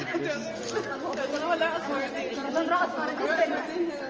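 Several people talking at once, their voices overlapping into a chatter that no single speaker stands out from.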